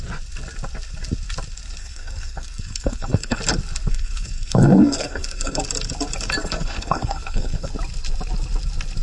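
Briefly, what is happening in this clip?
Water moving and gurgling around an underwater camera, heard muffled, with two louder spells of bubbling and churning.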